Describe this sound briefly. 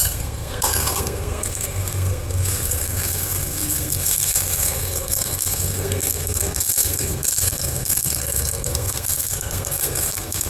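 A Nescafé Classic instant-coffee sachet crinkling as it is shaken and squeezed empty over a bowl: a run of sharp, irregular rustles.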